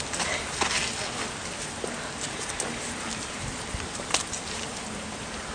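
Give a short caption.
Outdoor background by the water: a steady low hum of ambient noise with scattered light clicks and a few short, high bird chirps.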